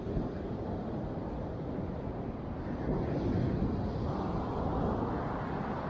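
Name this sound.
ocean surf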